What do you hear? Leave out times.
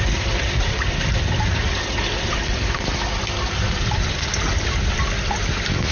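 Water pouring and trickling steadily into koi holding tanks, as from a tank's filter return.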